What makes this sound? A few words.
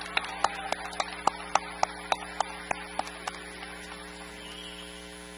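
applause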